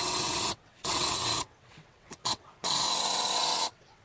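Electromagnetic coil and vibrating armature of a KADA 1250G compressor buzzing loudly in three bursts as test leads switch power on and off, the third burst about a second long, with a short crackle before it. The buzz shows that the freshly soldered coil is working.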